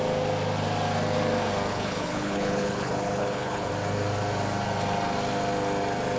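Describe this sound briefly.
Lawn mower running steadily while mowing grass, its motor hum wavering slightly in pitch and loudness.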